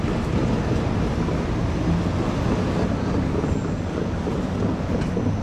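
Two-car KiHa 47 diesel railcar running along the track, a steady low rumble from its diesel engines.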